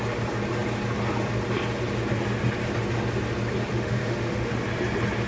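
Steady low mechanical hum with a wash of moving water, typical of aquarium pumps and filtration running on large fish tanks.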